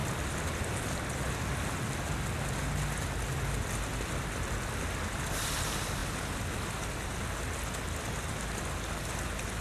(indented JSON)
{
  "title": "Palais de la Dynastie, Kunstberg, Brussel, Belgique - Fountain",
  "date": "2022-06-15 15:04:00",
  "description": "Trams and cars nearby.\nTech Note : Ambeo Smart Headset binaural → iPhone, listen with headphones.",
  "latitude": "50.84",
  "longitude": "4.36",
  "altitude": "63",
  "timezone": "Europe/Brussels"
}